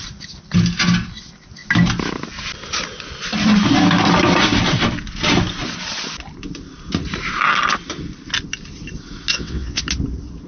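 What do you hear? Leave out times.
Camp cooking gear being handled: irregular clinks, knocks and rustles of small metal items.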